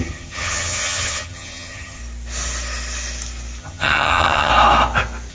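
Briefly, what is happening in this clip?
Breathing in and out through a freshly placed 5.5 endotracheal tube in an awake, intubated person.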